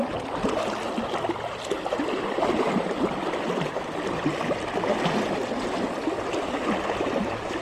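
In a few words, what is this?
river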